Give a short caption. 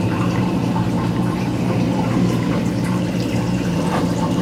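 Reef aquarium water circulating, with a steady low hum under a trickling, bubbling water sound.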